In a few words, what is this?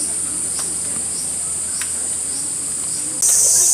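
insects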